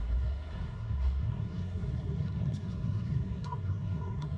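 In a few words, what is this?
handsaw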